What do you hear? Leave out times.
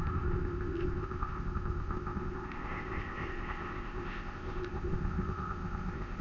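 Snowmobile engine running steadily under way, heard from the rider's own machine.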